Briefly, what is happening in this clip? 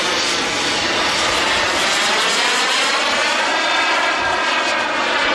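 Radio-controlled model jets flying overhead with a loud engine whine.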